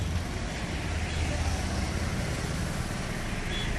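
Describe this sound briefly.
Street traffic.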